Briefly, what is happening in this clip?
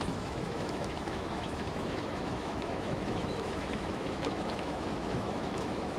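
Wind buffeting the microphone: a dense, steady low rumble with no distinct events.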